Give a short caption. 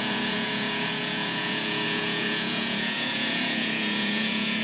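Two-spindle CNC wood lathe running its automatic turning cycle: the spindles spin the wood blanks while the cutters shape them, making a loud, steady machine hum and whir.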